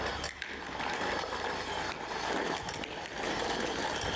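Plastic toy dump truck pushed fast over a concrete floor, its hard plastic wheels rolling and rattling steadily.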